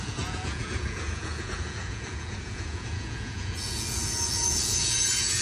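Empty CSX coal train's cars rolling past on the rails, a steady low rumble of wheels on track. High-pitched wheel noise grows louder about four seconds in.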